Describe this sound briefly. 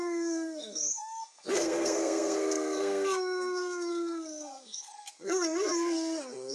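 Alaskan Malamute howling, very loud.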